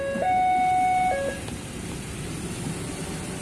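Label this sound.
level crossing alarm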